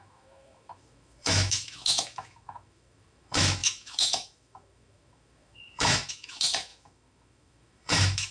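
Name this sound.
hand tool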